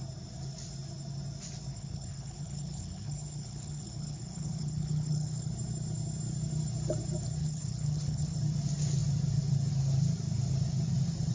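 A steady low engine-like hum that slowly grows louder, under a constant thin high-pitched whine, with a few faint clicks.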